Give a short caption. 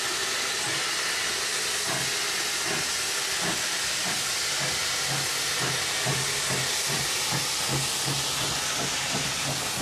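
Railway carriages rolling slowly past with a rhythmic clatter of wheels over rail joints.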